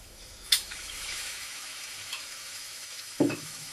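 Batter-coated boiled egg half slipped into hot oil: a sharp spit a little under a second in, then the steady sizzle of deep-frying. A short dull thud about three and a half seconds in.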